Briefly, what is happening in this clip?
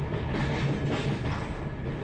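Running noise of a Tejas Rajdhani Express sleeper coach at speed, heard inside the coach: a steady rumble with the clickety-clack of wheels over the rails and scattered sharp clicks.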